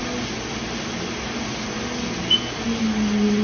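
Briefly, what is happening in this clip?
Haas TL-3B CNC lathe spindle turning its 25-inch chuck, a steady machine hum with humming tones that shift lower and higher several times.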